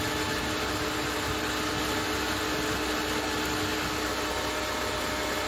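Rover 45 engine idling while its electric radiator cooling fans run flat out with a steady whir. The fans are stuck on and will not stop even with the fan switch plugged back in.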